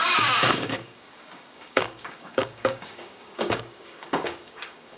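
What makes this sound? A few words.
footsteps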